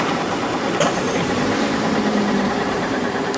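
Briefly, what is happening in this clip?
A steady engine hum, like a vehicle idling, with a few light clicks scattered through it.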